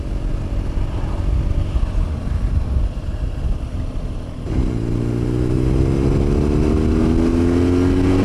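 BMW R1200GS boxer-twin engine under way, over wind and road rumble. About four and a half seconds in, the engine note rises steadily in pitch for about four seconds as the bike accelerates, with a break near the end.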